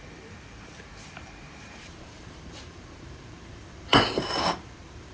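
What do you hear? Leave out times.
Glassware clinking.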